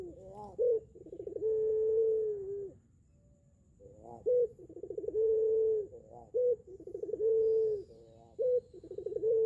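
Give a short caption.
Puter pelung, a domestic Barbary dove of the long-cooing type, cooing over and over: a steady run of low coos, some short and some drawn out.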